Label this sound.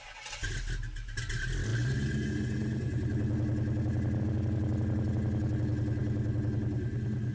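car engine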